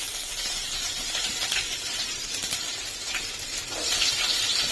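Chopped garlic, cumin seeds and ginger sizzling in hot oil in a steel pan: a steady hiss with scattered crackles, growing louder about four seconds in.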